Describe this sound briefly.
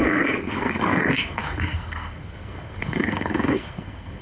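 Puppies play-wrestling, growling and grunting faintly in two spells.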